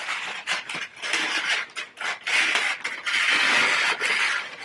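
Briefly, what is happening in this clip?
Scissors sliding through wrapping paper, with the paper crackling and rustling as it is handled. The sound comes as long hissing strokes with short crackles between them.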